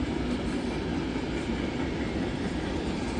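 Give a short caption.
Steady low rumble of a freight train rolling past.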